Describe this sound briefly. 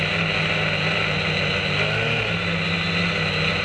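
A drone's electric motors and propellers buzzing steadily in flight, heard close up from the camera mounted under it. The pitch shifts slightly now and then as the drone manoeuvres.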